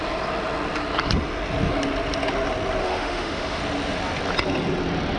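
Steady wind rush on the microphone of a handlebar-mounted camera on a moving bicycle, with tyre and road hiss and a few small clicks from the bike.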